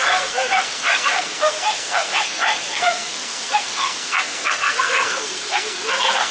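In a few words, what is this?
dog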